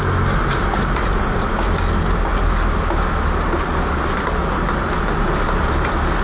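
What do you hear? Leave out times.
A spoon stirring tomato soup in a metal mug.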